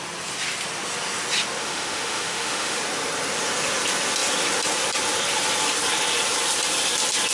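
Steady noisy background of a street-food stall: a continuous hiss and hum, with a few light clicks in the second half.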